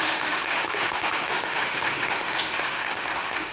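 Audience applauding: dense clapping that starts to die down near the end.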